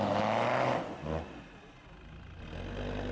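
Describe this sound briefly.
Land Rover Discovery TD5's five-cylinder turbodiesel revving hard under load while its mud tyres spin through deep snow.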